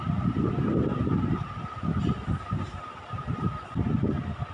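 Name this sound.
microphone noise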